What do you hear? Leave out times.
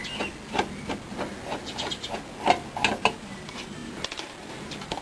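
Screwdriver taking small screws out of the thin sheet-metal shield on the back of an LCD monitor panel: light metallic clicks and ticks.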